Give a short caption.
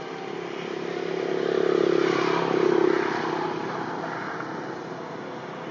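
A passing engine.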